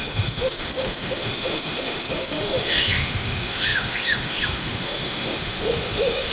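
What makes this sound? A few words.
animal calls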